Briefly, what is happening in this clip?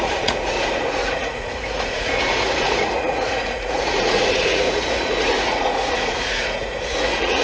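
A 1/14 scale hydraulic RC wheel loader driving and working: the whine of its electric motors and hydraulic pump rises and falls in pitch in waves as it moves and works the bucket.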